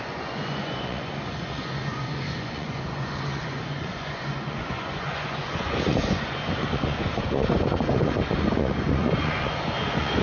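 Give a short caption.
Jet engines of an Embraer E175 (GE CF34 turbofans) at takeoff power on the takeoff roll.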